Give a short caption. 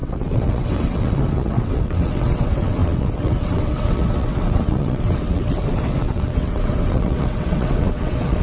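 Wind buffeting the microphone of a moving motorcycle, with the engine running faintly underneath.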